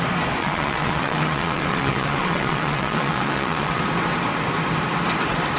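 Steady low mechanical hum of room background noise, with a few faint clicks near the end.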